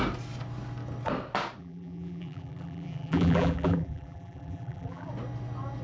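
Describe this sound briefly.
Plywood pieces knocked against and set down on a table saw.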